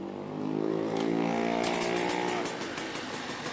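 Yamaha RX-King's 135 cc two-stroke single-cylinder engine running as the throttle is opened, its pitch rising slowly. A fast ticking rattle joins in about halfway.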